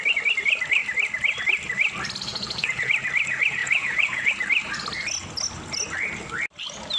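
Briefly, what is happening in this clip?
White-rumped shama (Medan murai batu) singing hard: a few high whistled notes.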